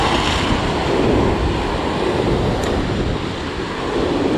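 Sea swell surging and washing over rocks in a turbulent, bouncy gully, a steady rush of surf.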